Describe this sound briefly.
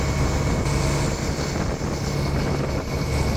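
A fishing boat's inboard engine running steadily, a continuous low drone with wind and water noise over it.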